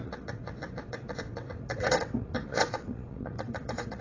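Metal pinion and spur gear teeth clicking lightly as the spur is rocked back and forth in a rapid, uneven series of small clicks. The slight click is the gear backlash being checked by ear, a sign of a proper, not-too-tight mesh.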